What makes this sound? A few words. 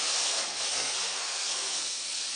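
steam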